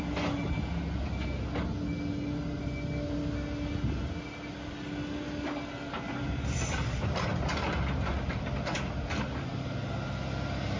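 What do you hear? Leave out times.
Volvo EC140EL crawler excavator's diesel engine running.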